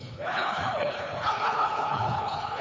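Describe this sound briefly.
Volleyball rallies in an echoing gym: sharp smacks of the ball being hit.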